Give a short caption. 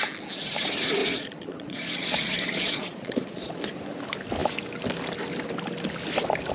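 Fishing boat sounds with no talk.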